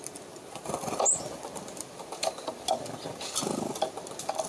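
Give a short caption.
Birds working the feeders: scattered light taps and clicks of bills and feet on the wire cages and wooden platform.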